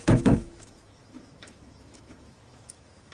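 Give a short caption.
Short scraping strokes of small wooden model-ship parts being filed or sanded by hand, three brief spells of it.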